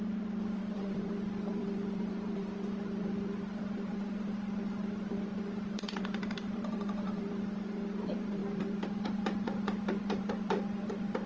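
A piston being tapped down through a ring compressor into a cylinder bore of a Daewoo six-cylinder diesel block with a hammer's wooden handle: a quick cluster of taps about six seconds in, then repeated light taps over the last four seconds. A steady low hum runs underneath.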